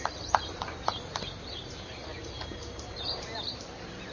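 Birds chirping with repeated high calls in the background, and a quick run of five sharp clicks, about a third of a second apart, in the first second and a half.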